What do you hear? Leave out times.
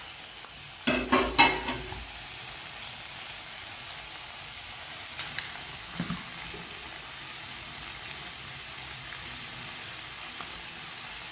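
Coiled sausages frying in oil on a bed of sliced onions, a steady sizzle as they start to give off their juices.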